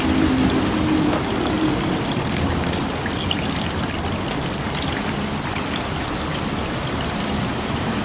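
Garden pond water trickling and splashing steadily, with a low hum underneath.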